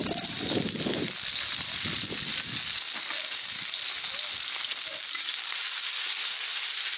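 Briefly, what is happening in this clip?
Food sizzling as it fries in hot oil, a steady dense hiss that starts and stops abruptly.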